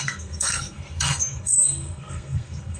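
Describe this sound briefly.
Chrome wall flange of a wall mixer being pushed and turned over its pipe fitting against the tiles.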